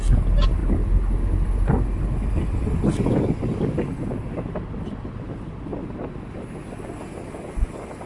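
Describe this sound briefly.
Wind rushing over the microphone of a moving car, with a low road rumble and scattered crackles.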